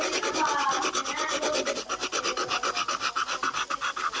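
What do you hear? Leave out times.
Coloured pencil rubbing rapidly back and forth on paper, shading in a drawing with fast, even strokes.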